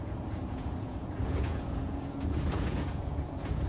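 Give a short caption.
Scania K94UB bus with a 9-litre Scania DC9 six-cylinder diesel and ZF five-speed automatic, heard from on board while under way: a steady engine and road rumble.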